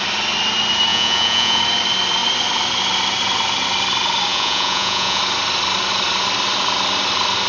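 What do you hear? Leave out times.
CopterX 450 Pro electric RC helicopter spooling up on the ground.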